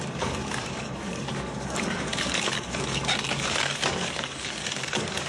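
Industrial twin-shaft shredder tearing up a mattress: a steady low drive hum under constant crunching, with many sharp cracks and snaps as the toothed rotors rip into it.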